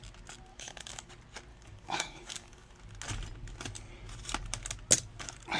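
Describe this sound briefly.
Hard clear-plastic blister package being cut and pried open with a knife and bent by hand: irregular crinkling and crackling of the plastic, broken by sharp clicks and snaps.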